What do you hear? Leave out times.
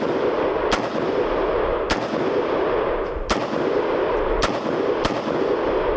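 Semi-automatic AR-15 rifle firing a long series of shots from a Magpul D-60 60-round drum magazine.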